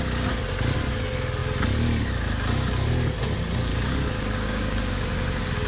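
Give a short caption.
BMW R1200GSA boxer-twin motorcycle engine running while ridden.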